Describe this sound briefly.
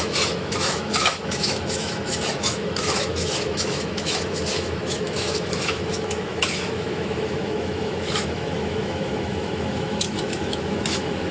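Rapid metallic clicking and scraping of a knife and tongs working chicken shawarma off a vertical rotisserie cone and across its metal drip tray.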